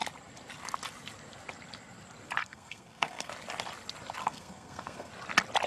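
A hand digging into a crab burrow in wet mud at the water's edge: irregular squelches and small splashes, loudest a little before the end.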